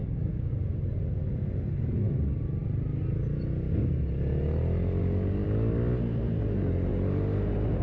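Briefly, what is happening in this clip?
Motorcycle engine heard from on the bike, running at low speed in traffic.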